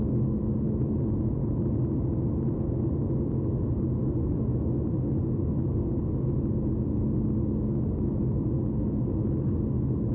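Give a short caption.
Steady cabin noise inside a Boeing 737 MAX 8 on descent: the CFM LEAP-1B engines and the airflow past the fuselage make a deep, even drone with a few low hum tones held on top.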